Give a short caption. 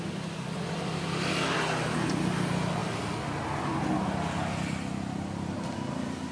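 Engine noise of passing road vehicles.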